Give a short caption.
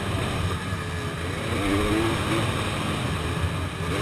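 Dirt bike engine heard onboard, revving up and easing off over and over as the rider accelerates and shifts through the gears, with the pitch climbing in repeated sweeps.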